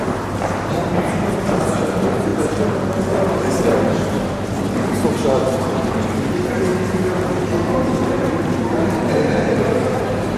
herne-wanne - wanne-eickel hbf
wanne-eickel hbf
18 December